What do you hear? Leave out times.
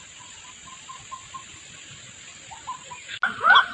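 White-breasted waterhen calling.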